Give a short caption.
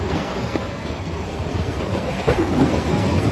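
Wind buffeting the microphone over the rush and slosh of choppy lake waves.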